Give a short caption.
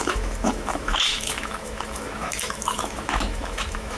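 A person eating chicken stew with their fingers: chewing, with irregular wet smacks and clicks as they suck and lick sauce off their fingers.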